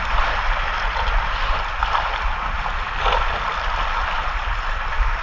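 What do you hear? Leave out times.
Small waves lapping and splashing against shoreline rocks in a steady wash, with wind rumbling on the microphone.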